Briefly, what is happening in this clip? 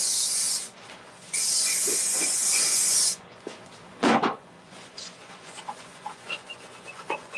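Aerosol can of SprayMax wax and grease remover spraying onto bare sheet metal in two steady hissing bursts.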